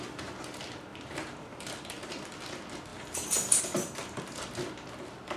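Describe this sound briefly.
Plastic liner rustling and crinkling as it is pushed down into a cardboard box and folded over the edges.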